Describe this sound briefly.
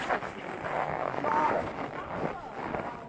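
Indistinct voices of several people talking, with no clear words, over a rough background rustle.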